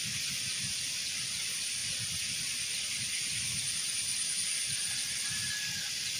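Small ditch water trickling as a steady hiss, with a thin high steady whine over it and a faint low rumble.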